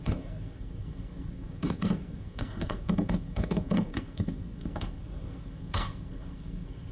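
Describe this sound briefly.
Typing out a message.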